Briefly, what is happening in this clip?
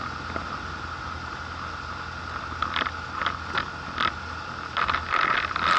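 Light aircraft's propeller engine running steadily while the plane rolls on the ground.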